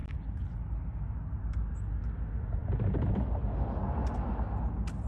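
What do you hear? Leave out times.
Diesel-electric locomotive of a passing train running with a low, steady rumble.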